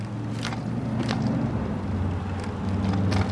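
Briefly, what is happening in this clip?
A moving vehicle's engine running, its pitch rising and falling several times over rolling and wind noise. A few sharp clicks follow later.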